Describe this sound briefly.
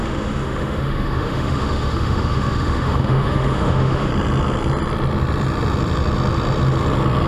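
A paramotor's engine and propeller running steadily in flight, with no change in power.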